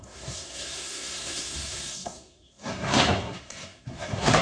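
Water running from a kitchen tap into a sink, a steady hiss for a second or so, then two louder splashing gushes near the end as something is rinsed under it.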